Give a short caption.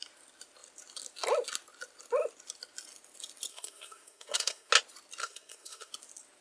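Irregular handling noise: scattered clicks, scrapes and crinkles as a ribbed plastic flex dust-collection hose is worked onto a bracket and clamped with a hand tool.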